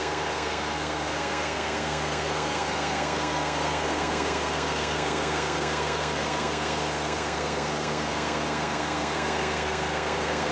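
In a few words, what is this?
sawmill engine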